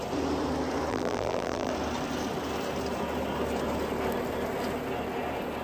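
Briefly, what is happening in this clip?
Tractor engine running with a RhinoAg TS10 flex-wing rotary cutter.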